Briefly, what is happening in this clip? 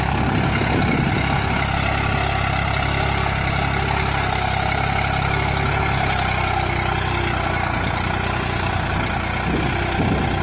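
Eicher 380 tractor's diesel engine running steadily as it pulls a rear-mounted implement through the soil.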